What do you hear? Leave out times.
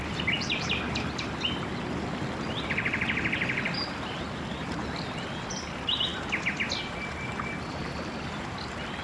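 Several songbirds calling and singing over a steady background hiss.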